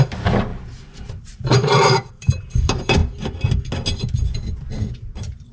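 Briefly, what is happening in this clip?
Metal clinks, scrapes and rattles of a garbage disposal's three-bolt mounting ring being pressed and turned onto a stainless steel sink drain flange, in irregular bursts of handling noise.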